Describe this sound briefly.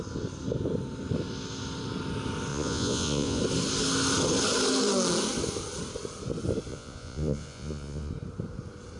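Moki S180 five-cylinder radial engine of a CY Models La-7 scale RC warbird on a low, fast pass.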